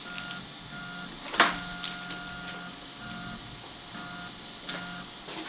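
RepRap 3D printer's stepper motors whining as the print head makes short moves, the steady tone stopping and starting roughly every half second. One sharp click about one and a half seconds in.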